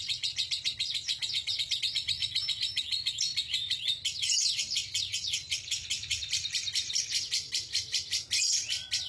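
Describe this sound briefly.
Lovebird singing ngekek: a long, unbroken run of rapid, high chattering notes.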